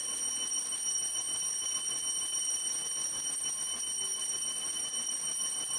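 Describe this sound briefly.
Altar bell ringing with a steady, high, sustained tone, marking the elevation at the consecration of the Mass.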